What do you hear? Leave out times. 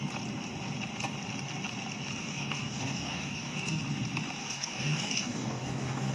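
Car moving slowly along a street: steady engine and road noise.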